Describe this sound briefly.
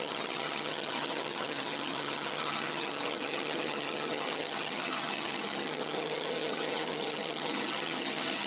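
Steady, loud machinery drone of a ship's boiler room.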